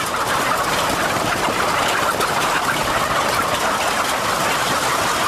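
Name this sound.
chickens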